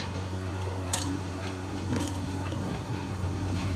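A person chewing a mouthful of steak taco, faint, with a few short crunchy clicks over a low steady hum.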